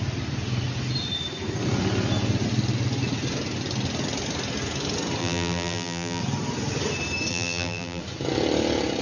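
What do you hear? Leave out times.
Vehicle traffic noise: a steady low rumble.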